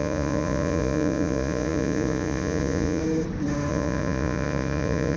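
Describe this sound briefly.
Suzuki Valenti SM 50 supermoto's 50cc engine pulling under throttle, its pitch climbing slowly in each gear.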